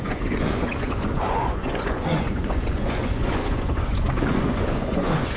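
Mountain bike riding fast down a rough downhill trail, with a steady clatter of chain, suspension and tyres over rocks and roots, broken by many short knocks.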